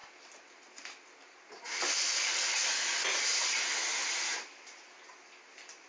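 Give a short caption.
Two short knocks.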